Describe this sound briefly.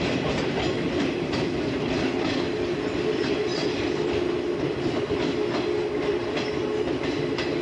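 Yellow electric multiple-unit train passing close by and running away into the distance, its wheels clicking over rail joints.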